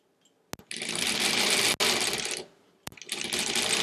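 1938 Kenmore Model 38 electric sewing machine stitching through pieced fabric in two runs: it starts about half a second in with a sharp click, stops about halfway through, then starts again after another click and keeps running.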